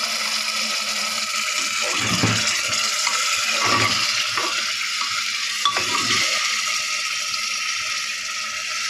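A ladle stirring rice and water in an open pressure cooker, with a few scrapes and sloshes about two to six seconds in, over a steady hiss.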